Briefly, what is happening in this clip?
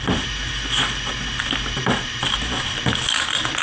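Scissors snipping and scraping through a well-taped paper mail package, with paper rustling and handling noises in irregular short bursts.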